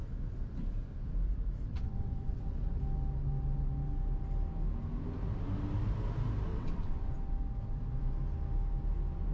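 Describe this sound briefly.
Inside a coach on the move: steady diesel engine and road rumble, the engine note rising several times as the coach pulls away from a toll gate and works up through the gears.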